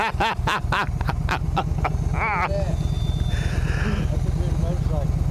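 Yamaha V Star 1300 V-twin motorcycle idling with a steady, even low pulse.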